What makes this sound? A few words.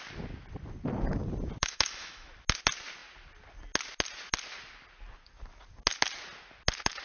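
gunshot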